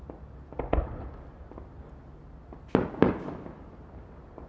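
Aerial firework shells bursting: two bangs about a second in, then two louder bangs close together about three seconds in, each trailing off in an echo, with small crackles between. A much louder bang comes right at the end.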